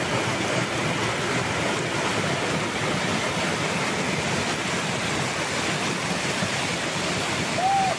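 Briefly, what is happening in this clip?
Muddy river water rushing over a small rock cascade, a loud steady roar; the river is running high and fast after overnight rain.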